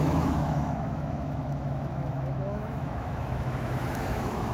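Car engines running as vehicles drive away, a steady low engine drone over road noise.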